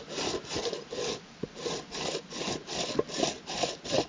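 Hand-twisted boilie crusher grinding hard pop-up boilies into small pieces. It makes a rasping crunch in quick back-and-forth twists, about three or four a second.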